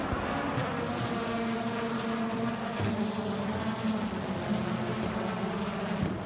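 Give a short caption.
Rallycross race cars' engines running hard and revving up and down as several cars race round the circuit.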